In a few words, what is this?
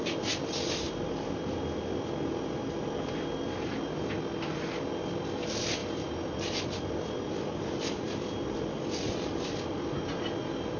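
mortar scraping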